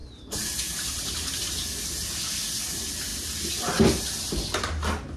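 Kitchen tap running in a steady hiss for about three and a half seconds, then a single sharp knock just after it stops.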